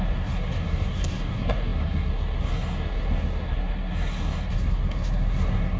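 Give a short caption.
A steady low mechanical hum of a motor running in the background.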